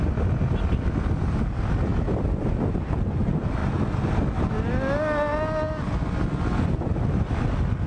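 Motorcycle running at highway speed, with heavy wind noise on the microphone over the engine. About four and a half seconds in, a brief tone rises and then holds steady for about a second.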